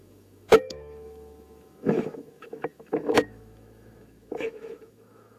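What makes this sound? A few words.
air rifle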